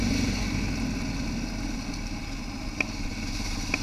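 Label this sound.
motorcycle engine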